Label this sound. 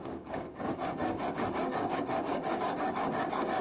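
handsaw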